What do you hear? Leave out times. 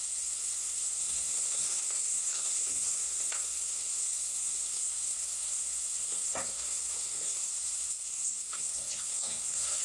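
Chunks of beef sizzling steadily as they stir-fry in a pot over low heat, with the occasional scrape and tap of a utensil against the pot as the meat is stirred.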